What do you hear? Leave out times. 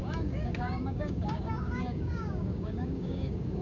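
Airliner cabin noise in flight: a loud, steady, low rumble that never changes in level. Voices come and go over it.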